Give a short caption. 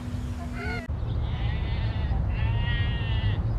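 A run of short animal-call clips one after another.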